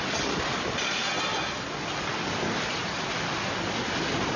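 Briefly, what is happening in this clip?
Tornado-force wind and driving rain rushing steadily and loudly, with a few short knocks.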